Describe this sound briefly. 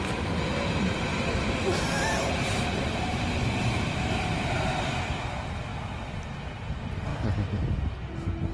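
Electric train pulling away: a whine of several tones that climbs in pitch, holds.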